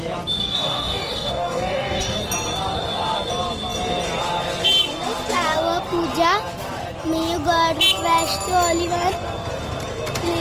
Soundscapes > Other
Loud India (Flower Please) Uttranchal India Rishikesh Swargashram
Sound recorded in India where I explores the loudness produced by human activity, machines and environments in relation with society, religion and traditional culture.